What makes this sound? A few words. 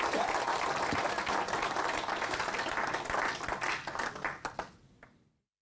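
applause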